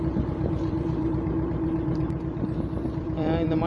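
Fishing boat's engine running steadily with an even hum, over wind and water rush as the boat is under way.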